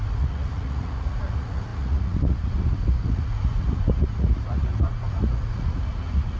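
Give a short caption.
Open-air ballpark sound heard from the stands: a steady low hum throughout.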